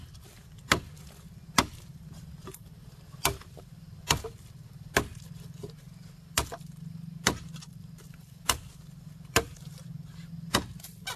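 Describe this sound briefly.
Wood being chopped with a blade.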